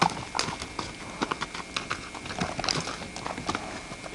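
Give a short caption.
Arabian stallion's hooves striking a dirt and gravel paddock: irregular, scattered hoofbeats and scuffs as he moves about, with a few louder clusters of strikes.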